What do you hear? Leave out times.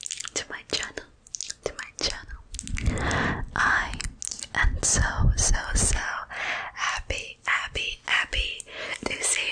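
Close-miked ASMR mouth sounds: a dense stream of quick wet clicks and smacks.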